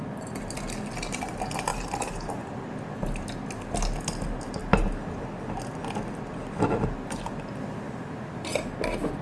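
Chopped peaches in sugar syrup slid from a plastic bowl into glass jars: wet squishing and dripping, with scattered sharp clicks of the bowl and spatula against the glass, the sharpest about four and a half seconds in.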